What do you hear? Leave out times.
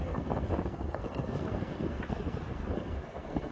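Caterpillar 312 excavator's diesel engine running steadily under load as the arm and bucket move over the dump truck, with wind noise on the microphone.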